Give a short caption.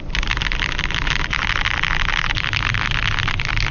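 Typing on a Zoom65 EE V2 65% mechanical keyboard: rapid runs of clacking keystrokes broken by short pauses.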